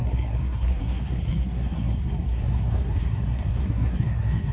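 Cars and a lowered pickup truck cruising slowly past, with a steady, deep engine and exhaust rumble.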